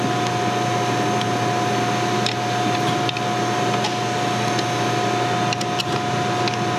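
Steady mechanical hum with a constant high tone, and a few faint clicks as an Allen wrench is worked on the Clark pump's bolts.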